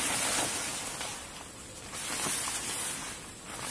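A tarp rustling and crackling as it is shaken out and hung by hand, coming in uneven swells.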